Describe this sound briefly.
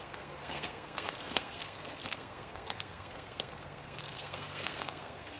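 A landing net with a softshell turtle in it being lifted and handled: scattered sharp clicks and light rustling of the net, with a few footsteps on dirt.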